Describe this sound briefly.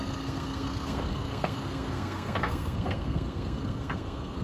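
2017 John Deere 710L backhoe loader's diesel engine running while the backhoe boom and bucket are worked. A steady droning tone holds for long stretches as the hydraulics take load.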